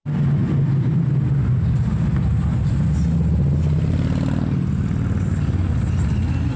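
Street traffic: a steady low engine rumble from vehicles. It starts suddenly and cuts off suddenly near the end.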